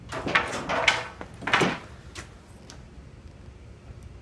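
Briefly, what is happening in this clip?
Pencil marking the edge of a hollow-core door against a speed square for the hinge positions.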